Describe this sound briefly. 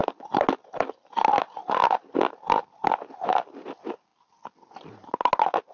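A person biting and chewing pieces of baked clay pot: a fast run of sharp, loud crunches.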